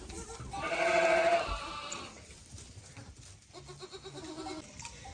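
Goat bleating: one clear call about a second long, starting about a second in, then a fainter, lower call near the fourth second.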